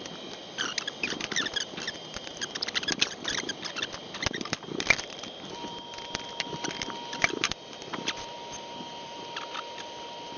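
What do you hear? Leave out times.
Thin aluminium sheet-metal airbox being handled and fitted by hand over engine cylinders: rattling, scraping and clicking of the metal.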